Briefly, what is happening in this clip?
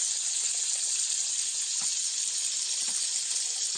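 Steady, high hiss of rushing noise that holds an even level throughout.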